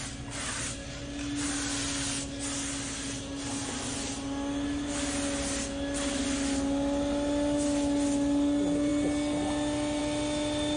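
Suction-feed spray gun hissing in repeated bursts as the trigger is pulled, laying light mist coats of metal flake, with short breaks between passes. The spraying stops about eight and a half seconds in, leaving a steady hum underneath.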